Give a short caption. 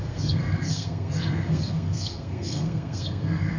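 Small birds chirping.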